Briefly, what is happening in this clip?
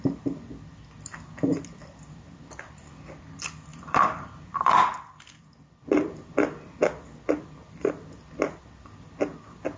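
A person biting and chewing crunchy brown clay: sharp, irregular crunches.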